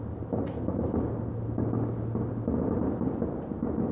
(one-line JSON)
{"title": "Cologne - Fireworks in the distance", "date": "2009-08-06 22:54:00", "description": "Hearing fireworks in the distance - sounds like distant canons of a civil war - spooky!", "latitude": "50.97", "longitude": "6.95", "altitude": "49", "timezone": "Europe/Berlin"}